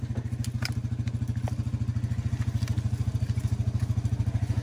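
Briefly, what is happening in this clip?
Yamaha Grizzly 700 ATV's single-cylinder engine idling steadily, with a few light clicks on top.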